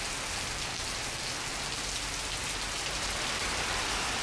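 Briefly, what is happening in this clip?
Storm-weather outdoor ambience of wind and surf, made of several edited clips.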